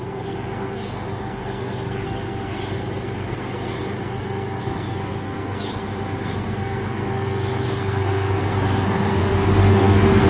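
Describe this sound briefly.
An Amtrak train led by a GE Genesis P32AC-DM locomotive approaching.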